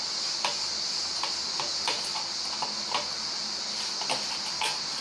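Fingers greasing the inside of a metal non-stick bundt cake pan with butter, making light, irregular ticks and taps against the pan over a steady faint hiss.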